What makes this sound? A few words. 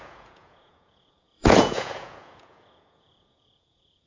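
pistol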